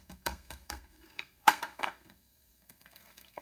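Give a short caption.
Light clicks and knocks of a small cup being handled against a glass bottle and a plastic tray while lime juice is poured into the bottle.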